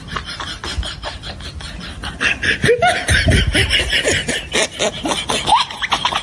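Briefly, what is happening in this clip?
Loud laughter over a rapid, even clicking.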